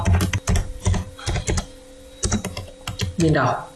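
Typing on a computer keyboard: a quick, irregular run of keystrokes as a search phrase is typed, over a faint steady hum.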